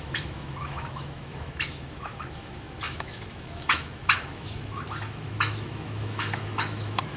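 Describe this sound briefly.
Domestic turkeys moving about and displaying on gravel: scattered sharp clicks and taps from feet, pecks and rustling feathers, with wing flapping, over a low steady hum.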